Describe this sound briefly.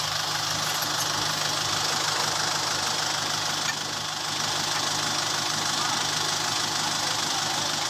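Tractor engine running steadily at close range.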